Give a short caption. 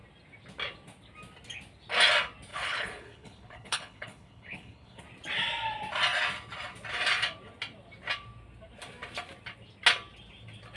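Steel rebar being bent by hand into tie-beam stirrups with a bending tool: irregular metal clinks and knocks of the bar against the tool, some coming in quick clusters.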